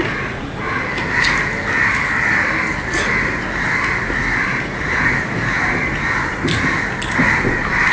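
Crows cawing over and over in the background, a harsh call repeating about twice a second, with a few sharp clicks and smacks from eating rice by hand.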